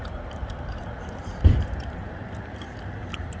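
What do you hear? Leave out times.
Outdoor street ambience.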